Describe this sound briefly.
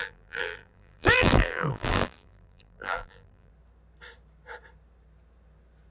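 A man's pepper- and spice-provoked sneezing fit: a long string of short, sharp hitching breaths.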